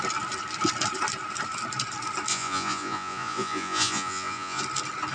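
Pot of wild pig meat and broth at a rolling boil on a gas burner, faint bubbling with small scattered pops, over a faint steady high tone.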